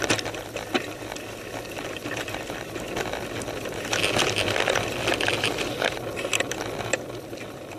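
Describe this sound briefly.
Mountain bike riding over a rough trail: a steady rolling noise from the tyres on grass and dirt, with sharp knocks and rattles of the bike and camera mount over bumps.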